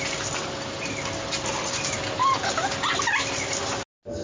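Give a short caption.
Green painter's tape being peeled off a painted wooden chair seat and crumpled by hand: soft crackles and small rips, over a faint steady hum.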